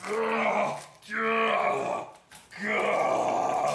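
Three loud, drawn-out vocal groans from a person, each about a second long, while a gar's flesh is being ripped apart by hand.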